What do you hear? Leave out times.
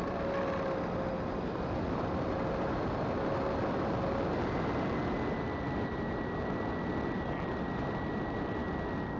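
Eachine Airloader RC plane's twin electric motors and propellers in cruise: a thin, steady whine over heavy wind rush on the onboard microphone.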